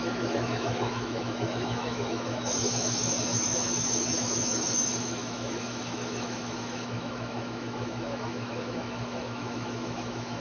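Airbrush hissing as air sprays through it: a sudden loud hiss about two and a half seconds in lasting a couple of seconds, then a softer hiss for about two more seconds and a brief faint one later, over a steady low hum.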